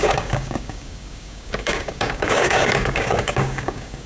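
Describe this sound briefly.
Scoring blade of a paper trimmer drawn along its rail over cardstock.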